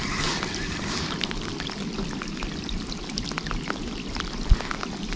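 Steady rain falling on a lake and on a rain jacket, with scattered drops ticking close by. A single low thump comes about four and a half seconds in.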